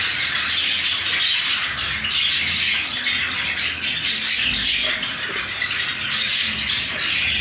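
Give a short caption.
Many caged birds in a breeding aviary chattering and squawking together in a dense, steady chorus of short sharp calls.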